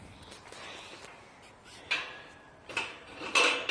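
Green steel mesh fence gate rattling and clanking as it is held and climbed, in a few bursts with brief metallic ringing, the loudest near the end.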